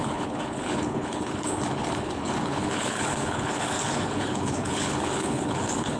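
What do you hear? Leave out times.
A plastic bag rustling and crinkling as small fried wonton crisps are shaken out of it onto a bowl of rice porridge, with a few light clicks.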